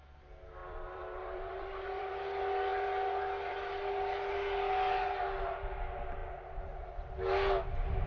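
Steam whistle of a JNR Class D51 steam locomotive: one long blast of about five seconds, then a short blast near the end. A low rumble of the approaching train grows near the end.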